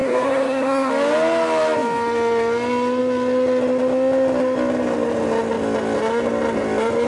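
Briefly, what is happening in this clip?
Drag-racing motorcycle engine held at high, steady revs with the rear tyre spinning on wet pavement in a burnout.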